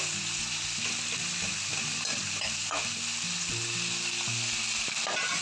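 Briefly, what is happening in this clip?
Sliced onions and whole spices sizzling steadily in hot oil in a non-stick kadhai, stirred with a metal spatula that clicks and scrapes against the pan in short runs.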